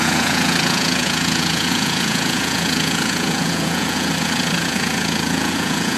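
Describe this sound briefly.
Helicopter's turbine engine and rotor running steadily on the ground, a steady drone with a few held tones over rotor noise.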